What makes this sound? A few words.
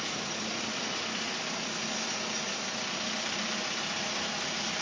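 tractor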